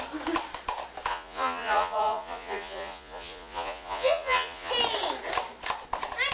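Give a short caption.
Overlapping chatter of children's and adults' voices, too jumbled for words to be made out.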